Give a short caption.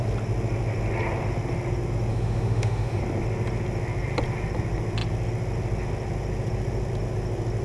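Water splashing and sloshing beside a kayak as a hooked bass is played at the surface, with a few sharp splashes and clicks over a steady low hum.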